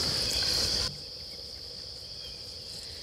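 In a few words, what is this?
insects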